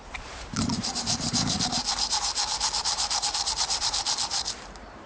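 Toothbrush scrubbing back and forth on teeth in fast, even strokes, about eight a second, starting about half a second in and stopping abruptly near the end.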